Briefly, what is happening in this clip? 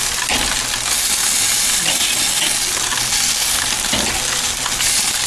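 Chicken wings and bacon-wrapped jalapeño poppers sizzling on the grate of a charcoal Weber kettle grill as they are turned with metal tongs. The sizzle swells a few times, and there are occasional short clicks of the tongs on the grate.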